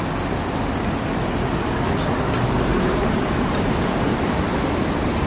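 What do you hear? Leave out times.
Riding a bicycle through city streets: a steady rumble of tyres and wind on the microphone.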